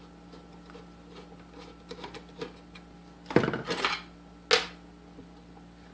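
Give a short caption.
Small metal clicks and clinks of a screwdriver and loose screws and parts being handled during motor disassembly.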